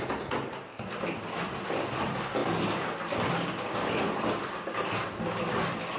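Sterilising solution sloshing inside a plastic brewing bucket as the bucket is tilted and turned by hand, with the plastic knocking and scraping irregularly.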